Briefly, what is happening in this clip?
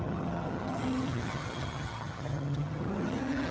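Several supercars accelerating hard one after another, among them a Porsche 911 and an Audi R8. Each engine climbs steeply in pitch, drops briefly at an upshift and climbs again.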